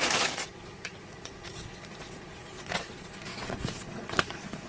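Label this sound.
plastic bag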